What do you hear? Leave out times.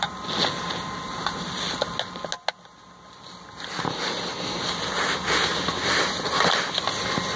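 Scattered clicks and rustling from handling a plastic OBD diagnostic plug and its cable as they are fitted to the car's diagnostic socket.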